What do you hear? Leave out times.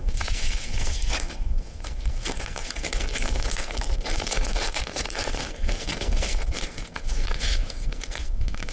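Paper receipts being handled, folded and tucked into a paper pocket page: irregular rustling and crinkling of paper with many small clicks and taps.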